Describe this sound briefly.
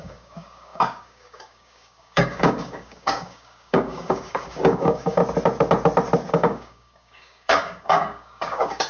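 Hand dishwashing of aluminium pots: bursts of sponge scrubbing with sharp knocks and clatters of metal against the sink.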